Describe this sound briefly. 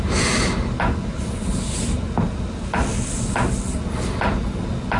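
Slow, irregular typing on an iPad.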